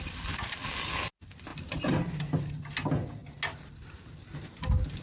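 Metal tongs clicking against a steel bowl and a grill grate as sauced chicken wings are moved onto the hot grate, with a sizzling hiss in the first second or so that cuts off suddenly. A dull knock comes near the end.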